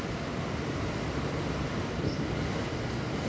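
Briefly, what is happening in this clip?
JR West 227 series electric train running along the line.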